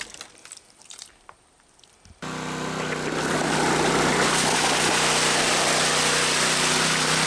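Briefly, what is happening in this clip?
Scattered light knocks and handling noises.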